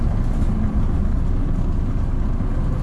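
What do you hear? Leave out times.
Dennis Dart SLF bus's diesel engine heard from inside the cabin, running unevenly as the bus slows.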